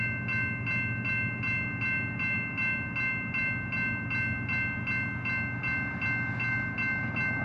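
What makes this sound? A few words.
crossing bell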